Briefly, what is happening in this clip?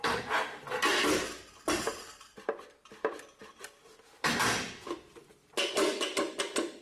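Cheap TIG welding foot pedal worked by hand on a steel welding table, clacking and rattling in a series of about seven separate knocks with short ringing tails. The top has play before it engages, and the pedal sounds cheap.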